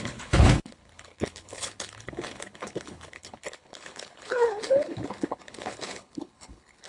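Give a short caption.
Plastic food sachet crinkling and tearing as it is opened by hand, with scattered light clicks and rustles.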